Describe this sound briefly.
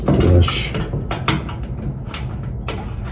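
A few light, separate clicks and taps from small parts being handled at a dryer's cord terminal block.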